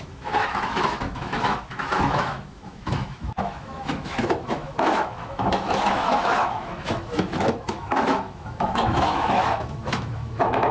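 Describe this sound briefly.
Steel trowel scraping and scooping cement mortar from a tray and slapping it onto a brick wall, in repeated irregular strokes.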